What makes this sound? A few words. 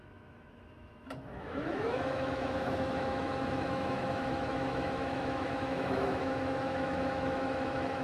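lathe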